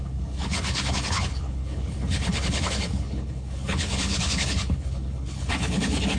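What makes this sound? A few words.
dough cutter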